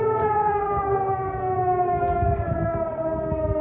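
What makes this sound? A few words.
warning siren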